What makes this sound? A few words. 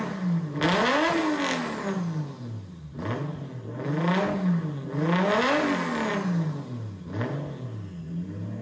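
car engine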